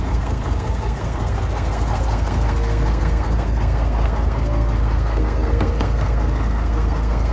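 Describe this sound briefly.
Parked bus engine idling steadily with a deep, even rumble.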